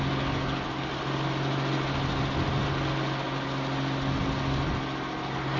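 A steady low mechanical drone holding one constant low pitch, unchanging throughout.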